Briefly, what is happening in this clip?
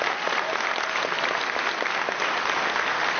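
A large audience applauding: many people clapping steadily, with no break.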